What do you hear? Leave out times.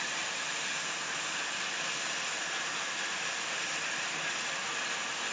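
Band sawmill running with its blade sawing a squared log.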